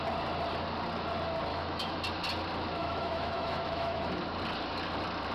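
Hanomag 22C wheel loader's diesel engine running steadily while its loader arms lift a round hay bale, with a steady whine over the low engine hum and a few short squeaks about two seconds in.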